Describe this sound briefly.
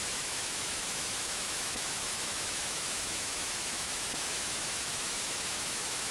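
Loud, steady static hiss, even and unchanging, brightest in the high range, with no other sound in it.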